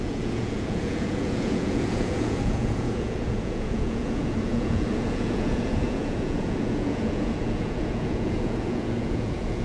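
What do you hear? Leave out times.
Former JR East 205 series electric commuter train running past close by along a station platform.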